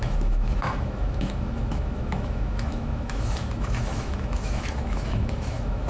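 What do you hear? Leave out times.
Spoon stirring thick banana bread batter in a mixing bowl: faint, irregular clicks and scrapes of the spoon against the bowl, with a couple of louder knocks.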